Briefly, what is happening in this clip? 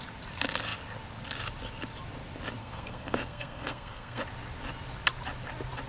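Close-miked chewing and eating: a person biting and chewing fresh raw vegetables and noodles.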